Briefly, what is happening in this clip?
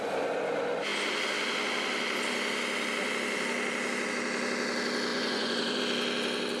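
Radio-controlled Scania model trucks driving, giving a steady engine-like hum with a higher whine.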